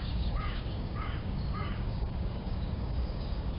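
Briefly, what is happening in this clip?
Birds chirping and twittering in short, high calls over a steady low noise.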